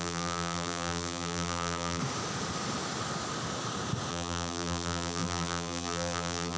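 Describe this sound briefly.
Cold lahar, a volcanic mudflow of water, ash and debris, rushing down a river channel in a steady, dense roar.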